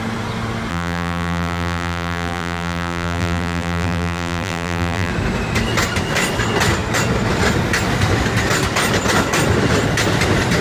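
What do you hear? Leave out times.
R160 subway train moving off along the track beside the platform. A steady hum of its equipment comes first.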